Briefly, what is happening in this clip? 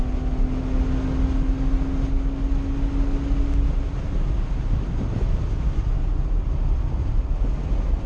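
Air-cooled 3.0-litre flat-six of a 1982 Porsche 911SC with SSI headers and a Dansk 2-in-2-out muffler, running hard at track speed and heard from inside the cabin over heavy wind and road noise.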